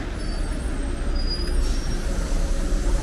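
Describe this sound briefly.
Road traffic on a city street: the low, steady rumble of passing engines.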